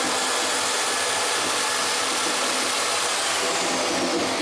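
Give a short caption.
Corded electric rotary hammer running at speed, driving a homemade apple crusher as it grinds apples into pulp.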